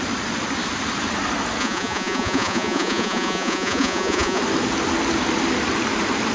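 Indoor fountain's water jets splashing into a stone basin: a steady rushing hiss that grows a little louder partway through.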